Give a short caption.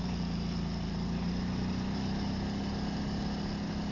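Off-road buggy's engine running under load, its pitch rising, holding and dropping several times as the throttle is worked, over a steady rumble with knocks from the rough ground.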